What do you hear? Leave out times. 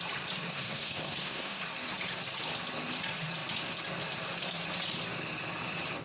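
Hot water running from a faucet into a utility sink, splashing over a wool-wrapped bar of soap in netting held in the stream to soak it through.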